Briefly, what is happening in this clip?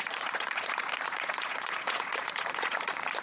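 Audience applauding.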